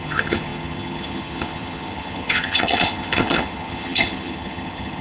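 Light clatter of homemade coil formers (tubes wrapped in wire and tape) knocking against one another as one is lifted out of a pile by hand: a faint click about half a second in, a quick run of knocks around the middle, and one last click shortly after.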